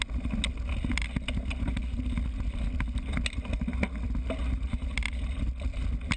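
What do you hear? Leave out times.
Mountain bike riding over a dirt forest trail, heard through an action camera mounted on the rider or bike: a steady low rumble of wind and vibration with frequent rattling clicks from bumps.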